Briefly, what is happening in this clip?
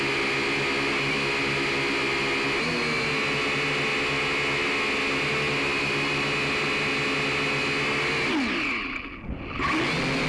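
Syma X5C quadcopter's four small electric motors and propellers whining steadily, close to the onboard camera.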